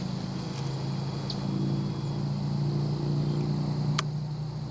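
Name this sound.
engine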